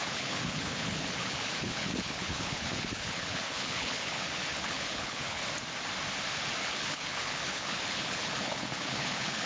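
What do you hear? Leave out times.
Torrential thunderstorm rain pouring down, a loud, steady, dense hiss.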